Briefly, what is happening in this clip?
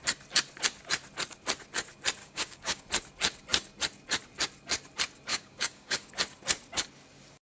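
Hand-turned pepper mill grinding black pepper into a ceramic bowl.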